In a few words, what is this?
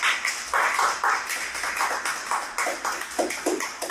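clapping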